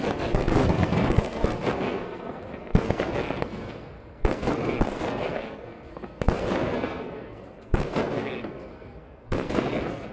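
Aerial fireworks going off in quick succession: about eight sharp bangs, one every second and a half to two seconds, each followed by a crackling shower that fades away before the next.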